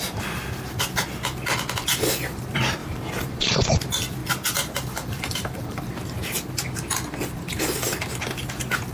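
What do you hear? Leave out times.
Eating at a table.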